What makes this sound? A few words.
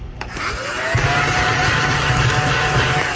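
electric motor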